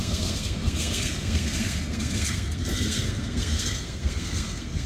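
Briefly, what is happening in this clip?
Freight train tank cars and covered hopper cars rolling past close by: a steady low rumble with wheels clacking over rail joints.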